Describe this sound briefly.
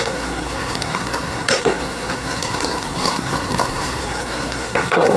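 Shrimp sauce simmering and sizzling in a frying pan. A metal spoon clinks sharply against the pan a few times.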